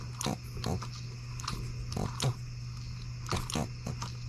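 Irregular light clicks and taps of hands working the brass flywheel hub of a scale-model Atkinson engine, over a steady low hum.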